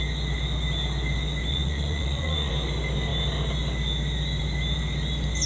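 Night chorus of calling insects, a steady high-pitched pulsing trill, over a steady low hum. One short, higher chirp stands out near the end.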